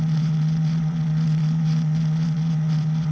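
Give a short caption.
Powered hang glider's engine running steadily at one constant pitch while the glider climbs, with wind rushing over the microphone.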